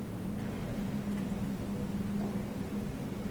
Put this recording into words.
"Terrace at sunset last April day in the time of COVID19" Soundscape, Chapter LXI of Ascolto il tuo cuore, città. I listen to your heart, city, Thursday April 30th 2020. Fixed position on an internal terrace at San Salvario district Turin, fifty one after emergency disposition due to the epidemic of COVID19. Start at 8:25 p.m. end at 8:58 p.m. duration of recording 33'33'', sunset time at 8:37 p.m.